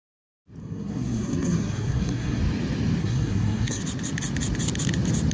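Silence at first, then a low steady rumble. About three and a half seconds in, a steel striker starts scraping along a ferro rod held into a nest of dry grass tinder, in a quick run of short rasping strokes that throw sparks to light the tinder.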